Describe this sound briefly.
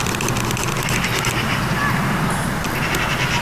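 Steady outdoor background noise.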